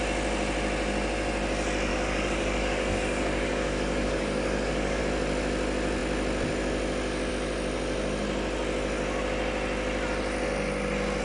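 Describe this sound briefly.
Flatbed tow truck's engine idling steadily, a constant hum with a few fixed tones.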